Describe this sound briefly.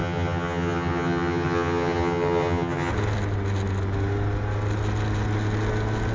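Motorbike engine running while riding along, its note rising and falling several times with the throttle, over a steady rush of wind and road noise.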